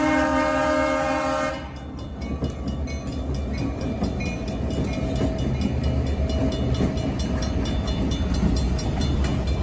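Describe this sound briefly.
Freight cars rolling past with a steady rumble and wheel clatter.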